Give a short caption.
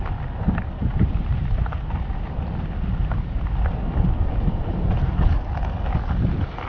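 Mountain bike rolling over rock and grit: a steady low rumble from the tyres, with scattered sharp clicks and rattles from the bike.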